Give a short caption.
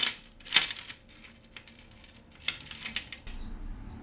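A pile of costume jewelry (beaded bracelets, metal chains and bangles) rattling and clinking as it is tipped out of a plastic bag and picked through by hand on a hard table.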